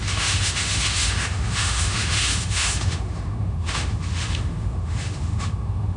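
Rubbing and scrubbing as flux residue is wiped off a freshly soldered joint on a thin laptop display-cable wire: quick, dense strokes for about three seconds, then a few short separate rubs.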